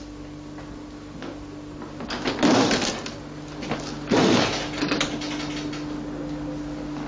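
Glazed wooden door being opened: two loud clattering bangs of the latch and rattling glass panes, about a second and a half apart, then a few light knocks. A faint steady hum runs underneath.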